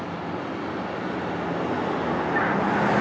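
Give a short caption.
Pierce fire engine's diesel engine running and growing steadily louder as the rig starts to roll forward out of the station bay.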